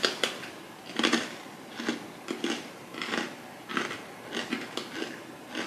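Someone chewing a cheese-topped cracker with the mouth close to the microphone: irregular crisp crunches, about three or four a second.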